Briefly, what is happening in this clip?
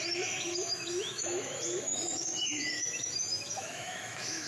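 Rainforest bird chorus: many birds chirping and whistling over one another, with a lower repeated cooing.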